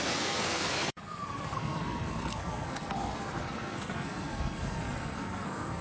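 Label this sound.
traffic, siren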